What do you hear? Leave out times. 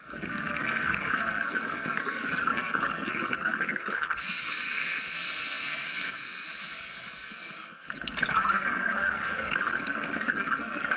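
Scuba diver breathing through a regulator underwater: a hiss on each inhale.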